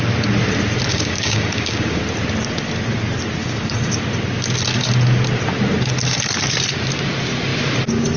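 Clear plastic decal transfer tape crinkling in several short rustles as it is peeled off a vinyl decal and the decal is rubbed down by hand.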